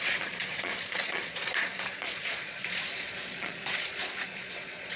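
Hand mixing dry wheat flour and spices in a plastic bowl: irregular, soft scratching and rustling strokes of fingers through the flour and against the bowl, over a faint steady hum.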